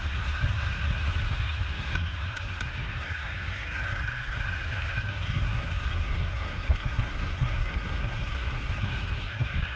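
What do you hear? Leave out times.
Kart engine running hard at racing speed, its pitch rising and falling as the kart accelerates down the straights and backs off for the corners.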